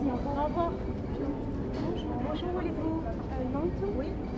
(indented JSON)
{
  "title": "hall 4 aeroport de marignane marseille",
  "latitude": "43.45",
  "longitude": "5.22",
  "altitude": "6",
  "timezone": "Europe/Berlin"
}